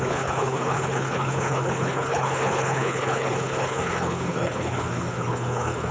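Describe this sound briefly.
Police water cannon truck running steadily, a low mechanical drone under the continuous hiss of its water jet spraying.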